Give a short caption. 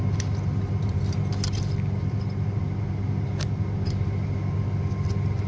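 A steady low motor-like hum runs throughout. Scattered light metallic clicks and clinks come from handling the mould and the rebuilt lead terminal post of a car battery.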